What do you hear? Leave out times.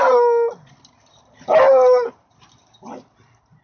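Two dogs, one a beagle, play-fighting.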